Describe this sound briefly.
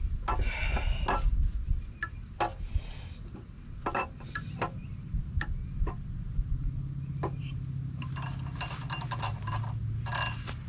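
Camshaft being slid by hand into a GM LQ4 V8 block, its lobes and journals clinking, knocking and scraping against the cam bearings in irregular taps.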